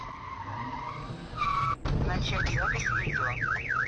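Car alarm going off, its pitch sweeping up and down about three times a second, over a low rumbling noise; it starts about halfway through, after a short high squeal.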